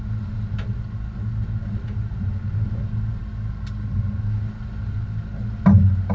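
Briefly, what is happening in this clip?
Boat's outboard motor running steadily at low speed, a low even hum.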